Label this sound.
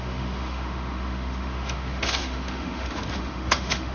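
hand tools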